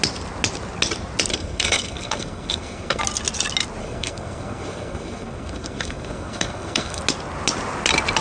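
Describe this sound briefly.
A wooden baton knocking on the spine of a knife to split kindling.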